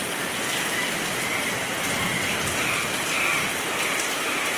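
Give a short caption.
Heavy rain falling steadily.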